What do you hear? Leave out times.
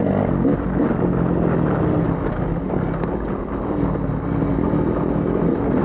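Dirt bike engine pulling along a trail, its pitch climbing and dropping back again and again as the throttle is opened and closed.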